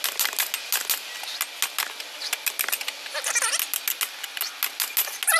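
Rapid hammer blows on red-hot leaf-spring steel laid over the sharp edge of a steel block anvil, about three to four ringing strikes a second: a hot cut to nick off the end of the bar. A short warbling call sounds twice, about halfway through and near the end.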